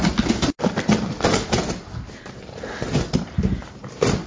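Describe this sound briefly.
English bulldog making low throaty grunts and growls while biting and ripping apart a cardboard box, with cardboard tearing and crunching throughout.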